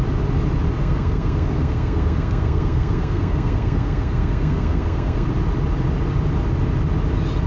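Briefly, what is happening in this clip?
Hitachi 350H excavator's diesel engine running steadily under working load as the machine digs and swings sand, the sound mostly low and unbroken.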